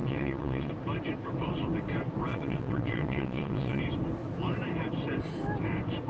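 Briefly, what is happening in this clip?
Steady road and engine rumble inside a moving car's cabin.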